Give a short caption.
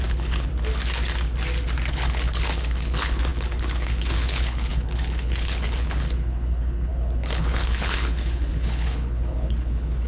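Foil wrappers of Bowman Draft baseball card packs being torn open and crinkled by hand: a steady run of crackling rustles.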